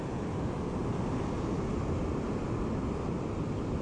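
Steady wind buffeting on the microphone, mixed with the wash of ocean surf breaking on the beach.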